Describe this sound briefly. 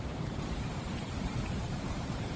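Heavy rain pouring steadily onto a flooded, paved parking deck, a dense, even rush of splashing drops.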